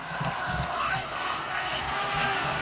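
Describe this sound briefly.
Racetrack crowd shouting and cheering horses home in a close finish, many voices overlapping, over the low, regular thud of galloping hooves.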